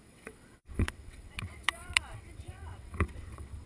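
After a sudden break in the sound about half a second in, a low rumble with several sharp clicks and short, high-pitched voices that rise and fall.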